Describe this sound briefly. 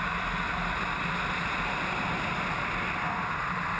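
Loud, steady rush of freefall wind buffeting the microphone of a wingsuit flyer's body-mounted camera.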